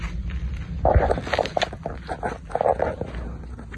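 Tomato plants' leaves and stems rustling and brushing as they are handled and tied to stakes with twine, in two louder patches about a second in and near three seconds, over a steady low rumble on the microphone.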